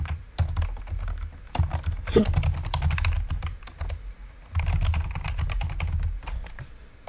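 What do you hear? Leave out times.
Typing on a computer keyboard.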